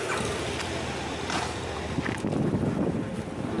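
Tour coach driving slowly through a town street: a steady engine and road rumble heard from inside, with a few light knocks.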